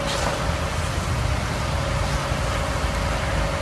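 Steady engine noise: a low rumble with a constant hum and a hiss over it, and a brief hiss near the start.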